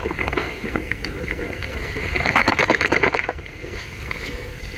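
Tall grass rustling and crackling as Great Danes move and feed in it, with a quick run of crackles lasting about a second midway.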